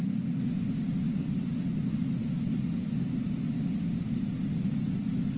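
Steady rush of a fast-flowing river, an even low roar with a high hiss and no separate chewing or splashing sounds standing out.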